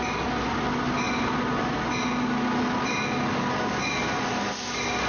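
Tri-Rail F40PHL-2 diesel locomotive arriving at a platform, its bell ringing about once a second over the running diesel engine. A short hiss comes near the end.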